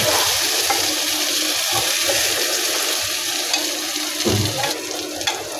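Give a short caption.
Chicken tikka pieces sizzling in hot oil in a frying pan, with a couple of sharp clicks of a metal spatula against the pan as pieces are lifted out.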